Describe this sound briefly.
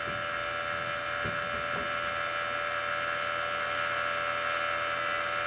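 Refrigeration vacuum pump running steadily while pulling a vacuum on an air conditioner's refrigerant lines.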